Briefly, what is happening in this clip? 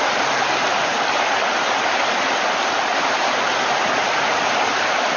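Steady rushing of water stirred up by a moving boat, churning along the hull and wake: an even, unbroken wash with no engine note.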